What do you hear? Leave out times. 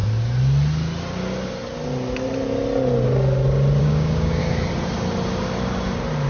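Lexus RC350's 3.5-litre V6 with a new Greddy aftermarket exhaust, heard from inside the cabin while driving. The engine note climbs in pitch under acceleration several times and falls back between, with stretches of steady cruising. The exhaust sounds more aggressive than stock.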